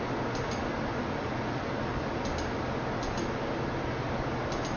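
Computer mouse clicking four times, each a quick two-part click, over a steady low hiss of room noise.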